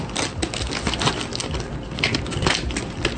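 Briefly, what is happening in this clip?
Scissors cutting through a plastic bag wrapped in lots of tape: a string of irregular sharp snips and clicks.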